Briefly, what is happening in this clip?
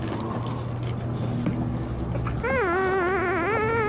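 A newborn boxer puppy crying.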